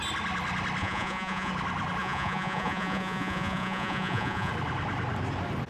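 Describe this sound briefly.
Emergency vehicle sirens in traffic.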